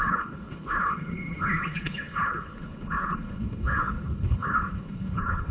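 A bird calling a long, even series of short harsh notes, about one every three-quarters of a second, over a steady low rumble; a brief higher whistle cuts in about one and a half seconds in.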